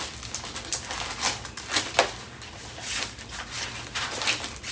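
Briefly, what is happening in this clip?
Scattered rustling and light clicks of someone rummaging through a pile of sheets and craft supplies, searching for a 5×7 letter stencil.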